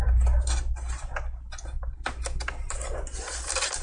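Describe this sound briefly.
Metal prying tool working along the seam of an Acer Predator laptop's plastic bottom cover: irregular small clicks, ticks and scrapes as the cover's clips are worked at.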